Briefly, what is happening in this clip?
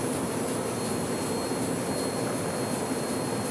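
MAN Roland 306 six-colour sheetfed offset press running, a loud, steady machine noise with a low hum and a thin high whine.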